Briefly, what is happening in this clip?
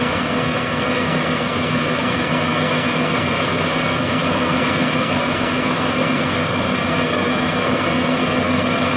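John Deere S790 and S690 combines harvesting wheat: a steady drone of diesel engines and threshing machinery that grows gradually louder as the lead combine comes closer.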